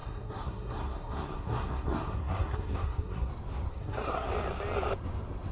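Freight train rolling past: a steady low rumble with regular wheel clacks, about two or three a second. About four seconds in, a burst of scanner-radio static lasting about a second cuts in over it.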